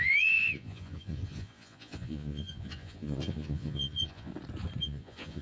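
Cattle-drawn wooden plough dragging through dry, cloddy soil: irregular crunching and scraping, with the footsteps of the team and the ploughman. It opens with a loud short whistle that rises in pitch, the loudest sound here.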